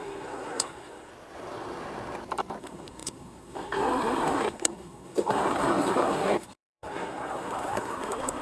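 Milling machine spindle running with a drill bit boring through a metal handle held in the vise, louder in two stretches near the middle while the bit cuts, with a few sharp clicks.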